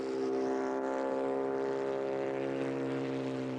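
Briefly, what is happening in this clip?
Light single-seat autogyro's engine and pusher propeller running.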